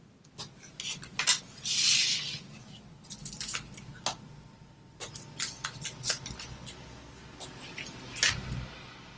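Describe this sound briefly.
Foam mounting tape being handled.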